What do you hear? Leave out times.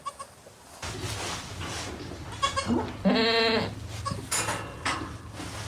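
Boer goats bleating, a doe with her newborn kids: several long calls that waver in pitch.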